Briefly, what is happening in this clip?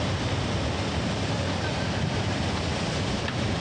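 Rushing water of a FlowRider surf simulator: a loud, steady sheet of pumped water streaming and spraying up the ride surface under a surfer.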